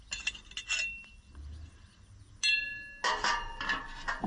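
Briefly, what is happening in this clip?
A 4-inch metal muffler clamp clinking and jangling as it is handled and fitted onto the exhaust. There are a few light clicks.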